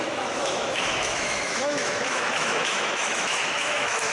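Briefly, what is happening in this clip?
Badminton play in a large, echoing sports hall: sharp racket strikes on the shuttlecock and thuds of footfalls on the court floor come again and again, over a steady murmur of voices.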